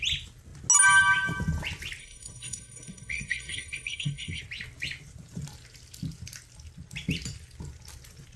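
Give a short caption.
Ducklings peeping: many short, high chirps.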